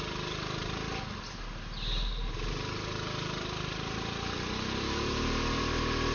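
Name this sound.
kart engine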